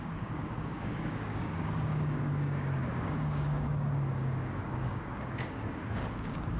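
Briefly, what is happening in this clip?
Traffic noise from road vehicles passing by, a steady wash of tyre and engine sound.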